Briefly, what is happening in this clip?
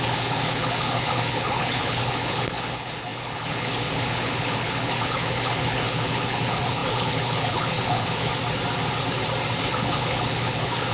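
Steady background hum and hiss from a motor or running water.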